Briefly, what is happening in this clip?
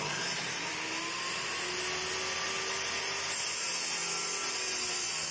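Stanley table saw's motor switched on, starting suddenly and running loudly at full speed.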